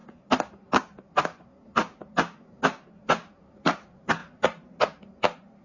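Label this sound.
pop-it toy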